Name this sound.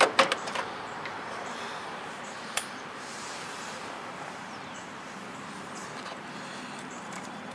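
screwdriver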